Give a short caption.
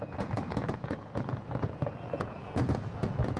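Fireworks display: a continuous barrage of aerial shells bursting.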